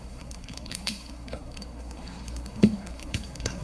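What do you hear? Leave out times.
A squeeze bottle of Samyang Buldak 2x spicy sauce being opened, squeezed and capped. A few short clicks and taps come from the cap and bottle.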